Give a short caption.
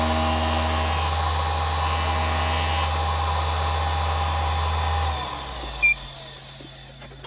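Treadmill DC motor, fed from a pulse-width-modulated speed controller, spinning an end mill with a steady hum.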